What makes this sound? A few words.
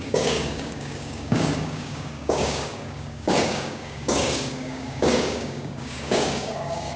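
footsteps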